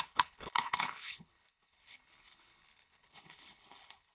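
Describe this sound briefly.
Scissors snipping through paper in short cuts, trimming the edges of a guest-check sheet, with paper rustling as it is handled.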